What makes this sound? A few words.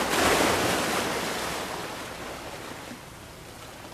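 ocean waves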